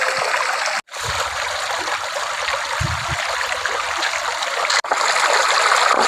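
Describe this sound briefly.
Shallow stream water flowing and trickling over rocks and through a woven basket set in the current.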